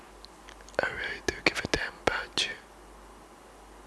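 A man whispering close to the microphone, a short burst about a second in, with several sharp clicks mixed into it.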